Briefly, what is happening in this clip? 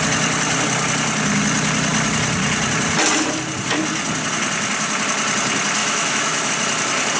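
2016 Kubota B26 compact tractor's three-cylinder diesel engine running steadily near idle, its note shifting several times as the front loader hydraulics raise the bucket.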